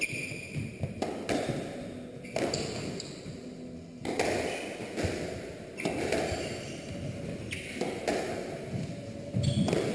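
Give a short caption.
Squash rally.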